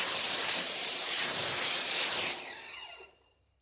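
High-pressure water jet spraying onto a car's painted bonnet, rinsing off a sprayed-on hydrophobic coating: a loud steady hiss of spray that tails off about two and a half seconds in and stops a second later.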